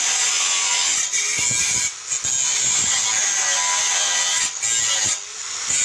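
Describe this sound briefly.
Bosch GWS 060 angle grinder's abrasive disc cutting into a steel angle iron, a loud harsh hiss with several short breaks.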